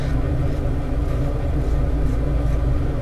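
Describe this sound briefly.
Steady low rumble and hum, with faint short scraping strokes of a double-edge safety razor cutting lathered stubble.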